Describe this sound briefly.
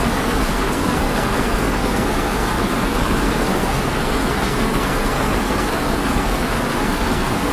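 Steady rain falling, an even hiss of many drops that holds unchanged throughout.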